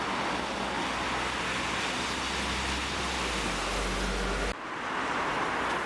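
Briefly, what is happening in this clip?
A double-decker bus's diesel engine pulling away, its note rising as it accelerates, over steady traffic and wind noise. The sound changes abruptly a few times to a steady hiss of traffic and wind.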